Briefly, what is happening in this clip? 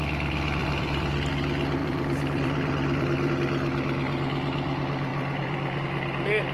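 A 2021 Dodge Charger Scat Pack's 6.4-litre 392 Hemi V8 is remote-started through its rear exhausts.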